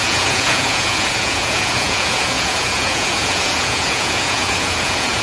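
Heavy rain falling, a steady even hiss that fills the room.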